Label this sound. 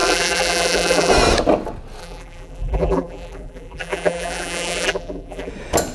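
power drill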